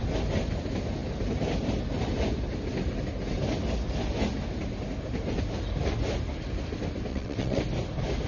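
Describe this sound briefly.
Empty covered hopper cars of a narrow-gauge freight train rolling steadily past at close range. The wheels clatter over the rail joints in a continuous run of clacks over a low rumble.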